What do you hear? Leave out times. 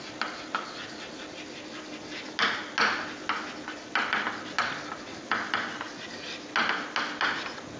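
Chalk writing on a chalkboard: irregular sharp taps as the chalk strikes the board, with short scratchy strokes between them.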